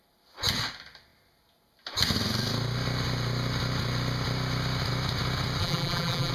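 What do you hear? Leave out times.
Honda CRF450R four-stroke single-cylinder dirt bike engine being kick-started: three loud bursts as it is kicked over.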